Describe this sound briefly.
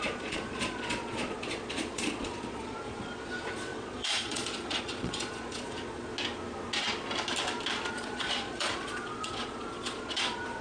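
Light metal-and-plastic ticks of a precision hex screwdriver working screws out of a polymer pistol grip.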